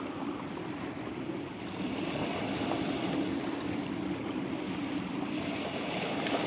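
Shallow seawater washing over rocks at the shoreline, a steady wash of small waves that cuts off suddenly near the end.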